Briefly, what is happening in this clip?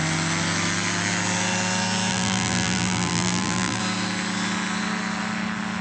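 Two-stroke engine of a Kolb FireFly pusher ultralight run up to full takeoff power.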